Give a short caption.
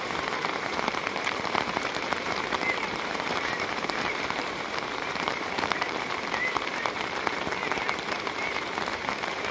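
Steady rain, with close drops pattering on a fabric umbrella.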